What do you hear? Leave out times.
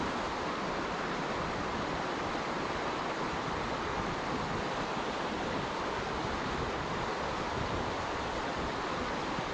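Shallow rocky stream rushing through whitewater rapids: a steady, unbroken rush of water.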